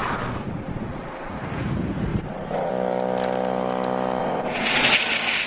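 Vehicle noise in snowbound traffic. About halfway through, a steady pitched tone sounds for about two seconds, and a burst of hiss comes near the end.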